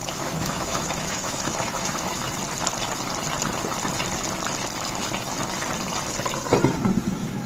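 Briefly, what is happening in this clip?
A pot of chicken and carrot stew simmering on a portable gas burner, a steady hiss.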